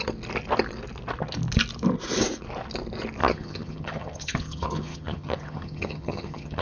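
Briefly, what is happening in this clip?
Close-miked eating of instant black-bean noodles: wet chewing and smacking mouth sounds, with several louder slurps and bites among them.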